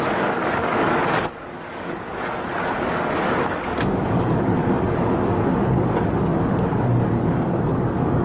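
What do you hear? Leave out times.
Extreme storm winds and rain roaring outside, heard from indoors behind a window on a VHS camcorder.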